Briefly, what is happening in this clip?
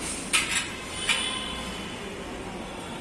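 Scattered sharp metallic clicks and clinks, about a dozen spread irregularly, a few ringing briefly, from handling a hand pop-rivet gun and a blind rivet.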